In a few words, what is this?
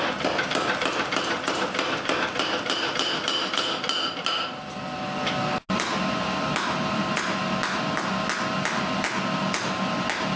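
hammer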